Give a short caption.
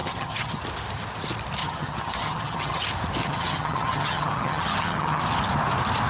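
Footsteps of a person walking on grass, a steady run of soft short steps at a walking pace.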